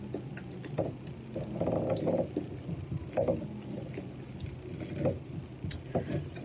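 Soft close-up chewing and wet mouth sounds of someone eating steak, black beans and rice, with scattered light clicks of a fork working against the plate.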